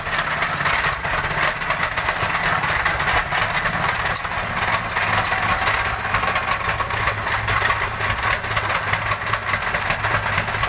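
Petrol tamping rammer running and pounding the ground in a rapid, even rhythm of engine and foot strikes. The owner says the machine is not running normally and is not compacting fully.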